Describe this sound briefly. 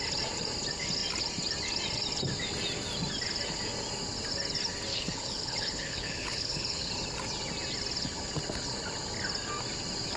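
Steady high-pitched insect chorus with scattered bird chirps.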